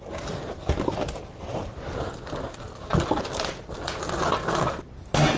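A cloth rag rubbing and scraping caked black grime out of a snowblower's sheet-metal belly pan, with loose dirt spilling onto cardboard. Irregular rustling and scraping, with a few sharper knocks of the pan.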